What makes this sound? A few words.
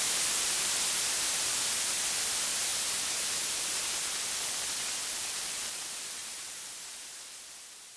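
white noise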